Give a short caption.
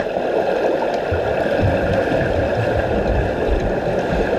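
Swimming-pool noise heard underwater during underwater hockey play: a steady muffled wash of moving water, with scattered sharp clicks and several brief low thumps.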